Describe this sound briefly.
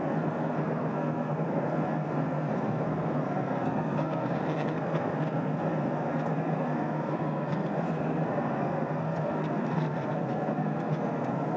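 Steady in-flight cabin noise of a jet airliner, heard from inside the cabin: a constant drone of engines and airflow with a steady low hum.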